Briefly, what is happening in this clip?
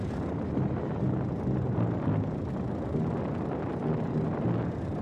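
Loud wind buffeting on a phone microphone while riding in the open air, over a low rumble from the moving vehicle.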